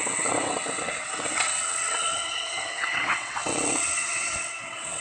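Electric hand mixer running steadily, its beaters whipping a thick chocolate cream mixture in a metal bowl.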